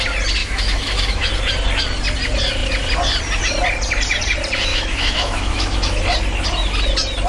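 A dense chorus of many birds calling at once: rapid, overlapping short high calls mixed with lower calls that repeat about every half second, over a steady low rumble.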